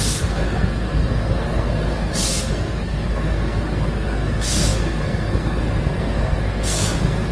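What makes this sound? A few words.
powder coating booth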